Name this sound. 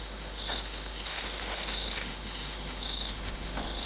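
cricket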